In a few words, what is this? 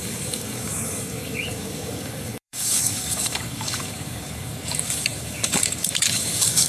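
outdoor ambience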